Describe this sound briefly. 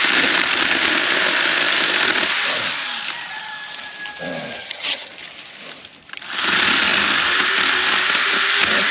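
Small battery-powered saw cutting brush and sapling stems.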